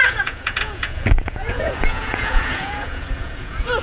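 A rider's high shout on a moving roller coaster trails off, followed by a few sharp clicks and one loud knock about a second in. Then an even rush, like wind on the microphone, until the riders' voices return.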